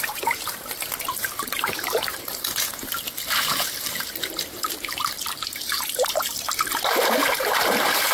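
Water trickling and dripping from a collapsible mesh fish trap lifted out of a stream. From about seven seconds in, louder splashing of feet wading through shallow water.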